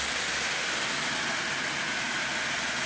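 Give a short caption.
Steady drone of a livestock carrier ship's machinery. On the open deck it is a broad hiss.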